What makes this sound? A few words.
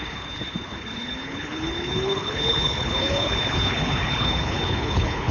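tram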